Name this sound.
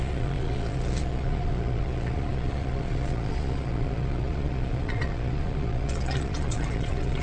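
vacuum pump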